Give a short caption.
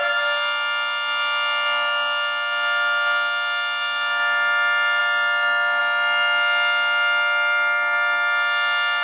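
Federal Signal 3T22 omni-directional three-tone outdoor warning siren sounding its steady alert signal.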